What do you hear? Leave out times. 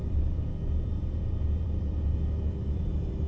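Cummins ISM diesel engine and Voith automatic transmission of a 2000 Gillig Phantom city bus, heard from inside the bus while it drives.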